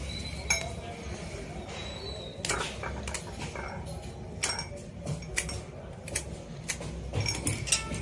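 Small clicks, taps and clinks of tools and small parts being handled on a hard surface, scattered and irregular, with a cluster of them near the end, over a low steady hum.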